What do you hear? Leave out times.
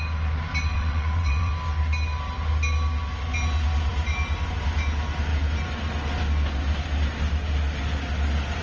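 Canadian Pacific freight train passing close by: diesel locomotives and hopper cars making a loud, steady low rumble.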